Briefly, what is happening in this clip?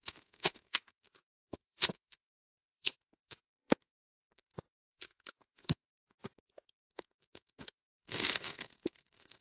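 Crisp grilled whole fish being pulled apart by gloved hands: the crust and fins crackle and tear in irregular bursts, with single sharp clicks in between.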